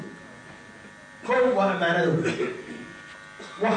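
A steady electrical buzz runs throughout, under a man's voice that speaks for about a second and a half in the middle.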